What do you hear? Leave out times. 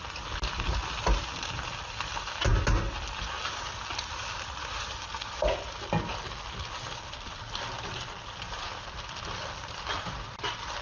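Macaroni and white cheese sizzling in a pan on the gas hob while a wooden spoon stirs it: a steady frying hiss with a few sharp knocks of the spoon against the pan.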